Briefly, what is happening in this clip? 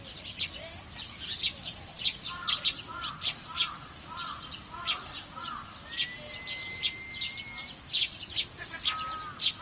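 Eurasian tree sparrows chirping, a rapid string of short, sharp, high chirps typical of fledglings begging while an adult feeds them. Runs of lower, arching calls come and go.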